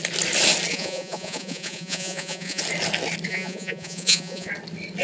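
Plastic packaging crinkling and rustling as a parcel's plastic mailer bag is handled and opened. It is a run of quick crackles, loudest at the start, over a steady low hum.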